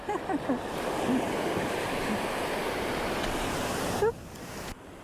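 Surf washing up over sand at the water's edge: a rush of a wave that swells about a second in and falls away sharply just after four seconds.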